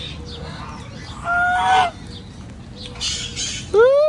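A goose honks once, a single call of about half a second about one and a half seconds in, and a second honk begins right at the end.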